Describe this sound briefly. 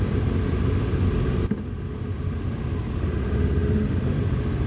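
Honda CB500 parallel-twin racing motorcycle engine running at low revs and idling in a queue of motorcycles, with other bikes' engines running around it. The sound dips briefly a few times.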